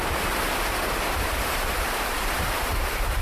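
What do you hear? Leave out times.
Sea surf washing onto a beach in a field recording, with wind rumbling on the microphone.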